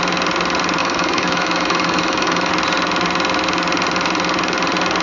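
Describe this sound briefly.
Film projector running: a steady mechanical whir and rattle that holds the same pitch and level throughout.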